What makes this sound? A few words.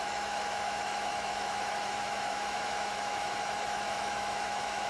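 hair dryer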